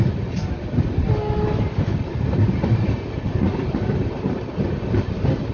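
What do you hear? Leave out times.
Indian Railways express coaches running at speed, heard from the side of the moving train: a low rumble with irregular clacks as the wheels pass over rail joints.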